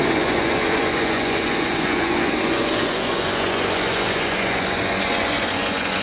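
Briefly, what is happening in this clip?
Mortar spraying plaster machine running steadily, its motor and pump droning under the hiss of the spray gun blasting mortar onto a wall.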